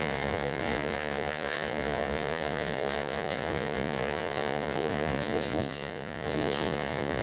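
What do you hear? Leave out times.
Andaman Express passenger train running at speed, its wheels clattering over the rails with a steady tone running through the rumble.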